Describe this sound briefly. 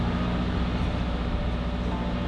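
Heavy diesel truck engine idling steadily.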